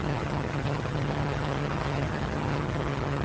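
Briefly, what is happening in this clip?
Yuneec Q500 quadcopter's electric motors and propellers running in flight, heard close up as a loud, steady hum over a rushing noise.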